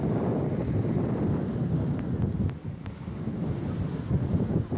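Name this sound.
wind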